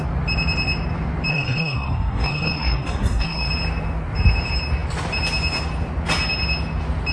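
A timer alarm beeping about once a second, each beep a short, high, steady-pitched tone: the signal that the 2-hour cooking interval is up.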